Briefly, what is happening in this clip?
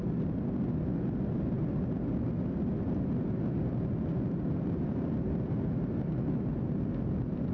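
Airbus A321 touching down and rolling out on the runway, heard from inside the cabin over the wing: a loud, steady roar of engine and runway noise.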